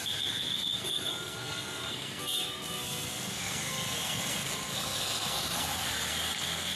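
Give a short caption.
Busy street traffic: engines of motorcycles and auto-rickshaws running.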